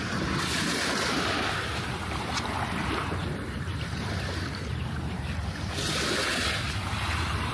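Small, gentle waves lapping and washing up onto a sandy beach, rising in a soft hiss twice, about five seconds apart. A steady low wind rumble on the microphone runs under it.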